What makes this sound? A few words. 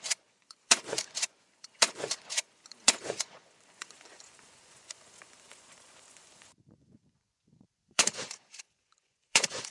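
shotgun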